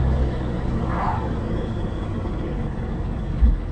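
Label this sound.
car engine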